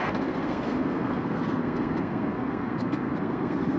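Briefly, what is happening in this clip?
Steady rushing cabin noise of an Airbus A380 in cruise flight.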